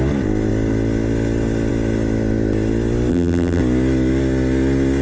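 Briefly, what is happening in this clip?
Small single-cylinder four-stroke dirt bike engine running under way. Its pitch rises and falls with the throttle, with a few quick drops in pitch.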